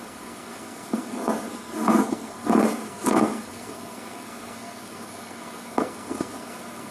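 A cardboard box scraping and rustling in four short bursts in quick succession as a cat shifts inside it and a wand toy brushes it. About six seconds in comes one sharp tap on the cardboard, with a lighter one just after.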